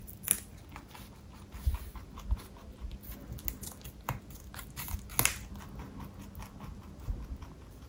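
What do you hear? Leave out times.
Lop-eared rabbit biting and chewing a raw cucumber: quiet, irregular crisp crunches and clicks of its teeth on the skin and flesh.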